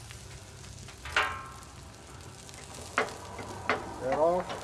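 Egg sizzling steadily on a hot Royal Gourmet 36-inch flat-top griddle. A loud sharp click with a short ring comes about a second in, with a few softer clicks and a brief wavering pitched sound near the end.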